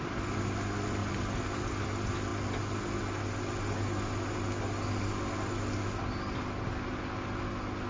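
Edesa front-loading washing machine on its final spin, the motor turning the laundry-filled drum slowly: a steady hum with a high whine that stops about six seconds in.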